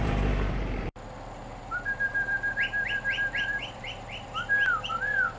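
A car engine running, cut off abruptly about a second in. Then a person whistles to call the dogs: a quick run of short notes on one pitch, a row of rising slurs, and a few looping up-and-down notes.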